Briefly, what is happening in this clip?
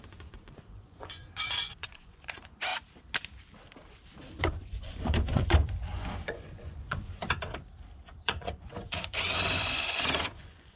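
Plastic clicks, knocks and clatter from the air filter housing, intake ducts and clips of a Peugeot 1.6 HDi engine bay being handled and pulled free by gloved hands.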